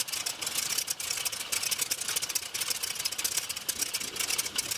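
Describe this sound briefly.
Stearman biplane's radial engine idling on the ramp, a steady, rapid, unchanging pulsing with the propeller turning.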